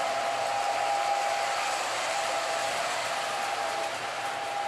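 Lionel MPC Santa Fe F3 toy train running on three-rail tinplate track: a steady whir of the locomotive's motor with a faint even whine, and the wheels rolling on the rails. The transformer is turned up high to pull a heavy train.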